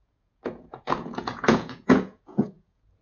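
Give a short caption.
Glass nail polish bottles being handled: a run of knocks and clinks as bottles are picked up, knocked together and set down on a table, in several bursts separated by short pauses.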